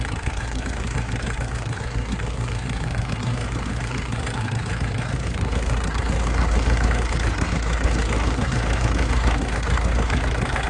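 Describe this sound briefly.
Yanmar FX32D compact tractor's 32 hp four-cylinder diesel engine idling steadily.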